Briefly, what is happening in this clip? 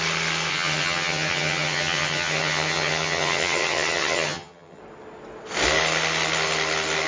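Bosch GSB 120-LI cordless hammer drill driver drilling into a brick wall with a masonry bit, running in four bursts with short pauses between them. During the longer third burst the motor's pitch wavers as the bit bites into the wall.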